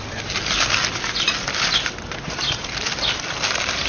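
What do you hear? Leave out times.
Outdoor garden ambience with small birds chirping in short calls.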